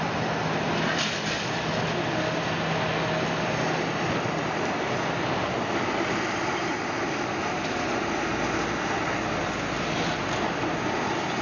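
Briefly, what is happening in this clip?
Demolition excavator at work: engine and hydraulics running under load, with continuous clattering and scraping of rubble.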